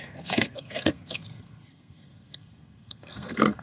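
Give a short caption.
A zucchini being grated on a metal box grater into a plastic bowl.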